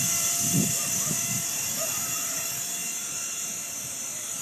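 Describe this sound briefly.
Blade SR electric radio-controlled helicopter spooling up.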